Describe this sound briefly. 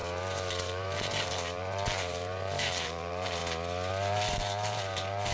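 Backpack brush cutter's small engine running at high revs. Its pitch dips and recovers over and over as the spinning blade cuts through dense undergrowth and woody tree saplings, with frequent sharp ticks as the blade strikes stems.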